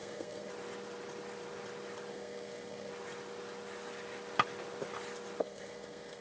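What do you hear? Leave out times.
Muslin fabric handled and pressed down onto the gripper needles of a punch needle frame, with a few short taps and clicks.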